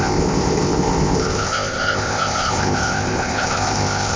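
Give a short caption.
Go-kart engines running, their pitch rising and falling with the throttle over a loud, dense rumble of noise.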